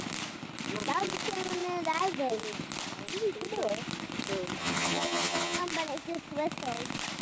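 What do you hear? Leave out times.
A ground fountain firework spraying sparks, with a dense, irregular crackle of sharp little pops throughout.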